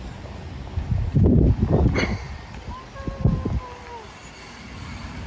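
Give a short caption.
Steady low rumble of wind on the microphone, with faint distant voices.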